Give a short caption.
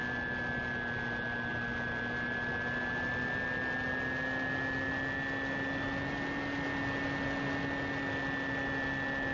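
Electric pusher motor and propeller of an HK Sky Eye RC plane in steady cruise flight, picked up by its onboard camera.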